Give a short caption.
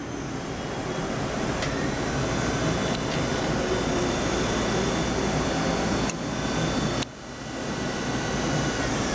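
Matsuura MC-500V2 CNC vertical machining center running, its spindle milling a steel block with an end mill, with a steady high whine.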